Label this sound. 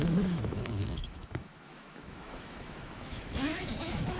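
zipper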